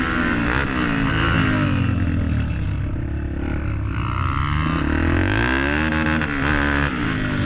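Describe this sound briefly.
Dirt bike engine heard from on board while riding, its pitch climbing and dropping again and again as the throttle is opened and closed.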